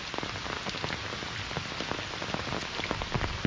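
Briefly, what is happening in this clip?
Steady monsoon rain falling, with many close, sharp drop impacts.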